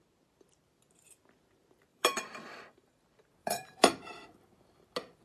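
Metal knife and fork clinking against a white ceramic plate: four sharp clinks in the second half, the first ringing briefly, the last as the knife is laid down on the plate.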